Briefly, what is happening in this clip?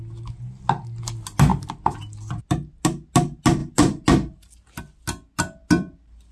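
Metal parts of a clock movement being handled and fitted.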